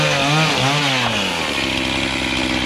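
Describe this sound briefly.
Two-stroke gas chainsaw revved up and down several times.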